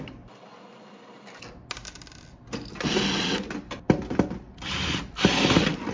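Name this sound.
impact driver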